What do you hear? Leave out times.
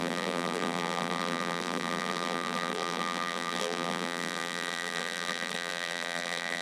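Bandsaw running steadily.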